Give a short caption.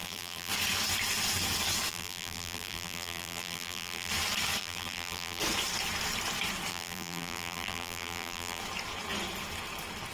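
Sweet corn cutlets deep-frying in hot oil in a kadhai, just dropped in.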